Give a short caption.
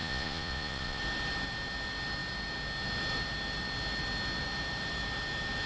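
Cabin noise inside an Agusta A109BA helicopter in flight: its twin turboshaft engines and rotor running steadily, a constant low rumble under a broad hiss, with a steady high whine.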